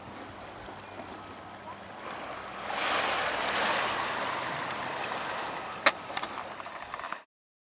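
Shoreline ambience: a hiss of wind and water lapping that swells about two and a half seconds in. A sharp click comes near the end, then the sound cuts off suddenly.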